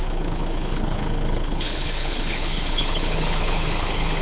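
Scania OmniCity bus with its DSC9 diesel engine running steadily; about one and a half seconds in, a sudden hiss of compressed air from the bus's air system starts and holds.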